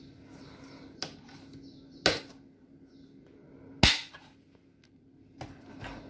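Plastic parts of an under-sink organizer rack snapping into place by hand: four sharp clicks, the loudest about three and a half seconds in.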